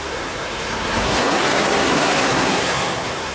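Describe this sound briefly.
Sea waves breaking and washing in over a rocky shore.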